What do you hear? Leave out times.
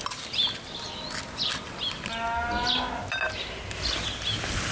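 A knife cutting a baked flatbread on a glass dish.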